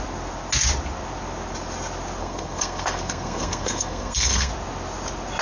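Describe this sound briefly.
One-handed bar clamps being released from glued wooden trays and handled on a workbench: about a dozen irregular sharp clicks and clacks, with a few duller knocks.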